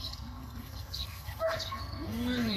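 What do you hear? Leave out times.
A German Shepherd barking a few times, with short birdcalls in the background.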